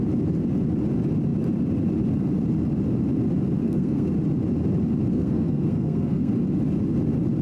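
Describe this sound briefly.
Steady cabin noise inside a Boeing 737-900 in flight: the low, even drone of its CFM56 jet engines and the airflow, with a faint steady high whine.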